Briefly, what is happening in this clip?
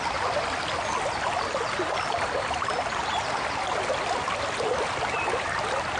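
Steady trickling, babbling water, dotted with many small drips and splashes.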